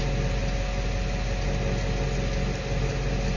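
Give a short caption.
Truck engine idling steadily, a low even hum with a few faint knocks.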